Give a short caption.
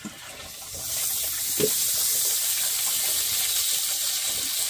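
Running water close by, with scattered small knocks and clicks.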